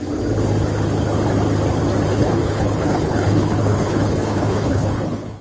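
MTI air bath running at reduced intensity: a steady blower hum with air bubbling through the bath water. It cuts off suddenly near the end.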